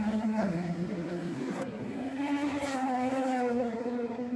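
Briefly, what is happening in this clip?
Race car engines going past at speed one after another.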